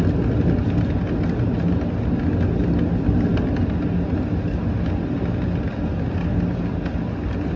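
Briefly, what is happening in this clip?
Thunderstorm at night: a steady low rumble with faint ticks higher up.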